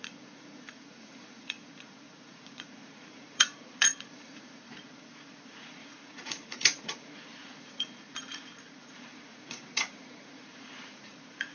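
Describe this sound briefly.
Scattered sharp metallic clicks and clinks as valves and valve springs are fitted into a small OHV engine's cylinder head.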